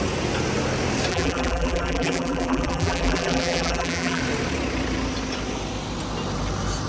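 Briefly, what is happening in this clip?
JCB 3DX backhoe loader's diesel engine running under working load while digging and loading mud, its level rising and easing as the work goes on.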